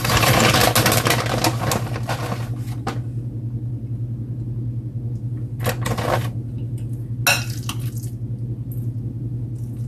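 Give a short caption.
Metal spoon scraping rice-and-meat filling out of a glass mixing bowl in three spells, with a few sharp clinks of spoon on glass. A steady low hum runs underneath.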